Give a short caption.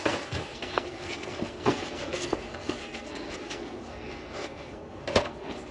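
Chicken eggs being handled and set into egg cartons: irregular light taps and clicks of eggshell against the clear plastic carton.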